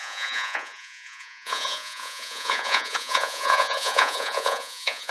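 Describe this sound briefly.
A wooden spoon scraping and stirring sautéed vegetables in a hot stainless steel stock pot as they are scooped out, with the pot sizzling.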